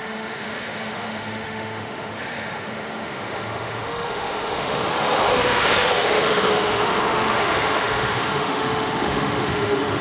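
River cruise ship passing close by: a steady low engine drone with a rushing noise that swells about four and a half seconds in and stays up.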